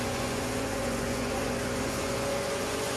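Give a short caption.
Belarus MTS-50/52 tractor's four-cylinder diesel running steadily under working load, heard from the driver's seat, while it drives a rotary drum mower through hay grass.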